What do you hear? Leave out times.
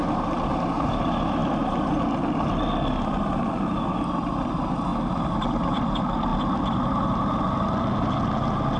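Yamaha MT-01's 1670 cc V-twin engine running steadily on the road, heard from a bike-mounted camera with wind noise. The bike speeds up.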